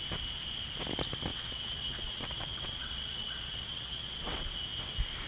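Steady high-pitched insect chorus holding several even tones, with a few faint rustles and clicks of handling.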